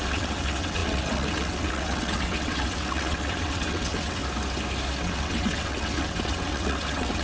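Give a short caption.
Steady trickle of water running into a garden koi pond.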